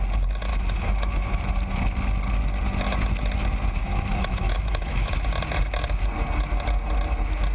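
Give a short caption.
Caterham 7 race car's engine heard from the open cockpit at racing speed, over a steady low rush of wind on the microphone. The engine note holds fairly steady for most of the time.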